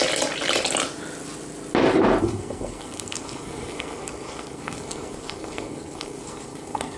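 Warm milk and water poured from a glass measuring jug into a glass mixing bowl of oats and flour, then a sharp knock with a short ring about one and a half seconds in, as the glass jug is set down. After that comes the faint sound of a wooden spoon stirring the batter in the bowl.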